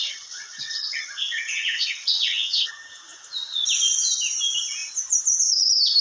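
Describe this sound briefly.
Many small birds chirping and singing, with whistled calls and fast trills overlapping almost without a break.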